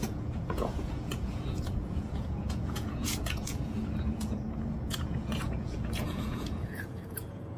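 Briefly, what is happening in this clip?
A person biting into and chewing a fried fish sandwich: soft crunches of the breaded filet and scattered small mouth clicks.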